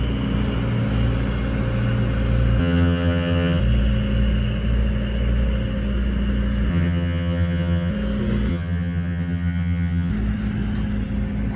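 A steady low engine or motor drone with a few held low tones over a rumble, easing off slightly about eight and a half seconds in.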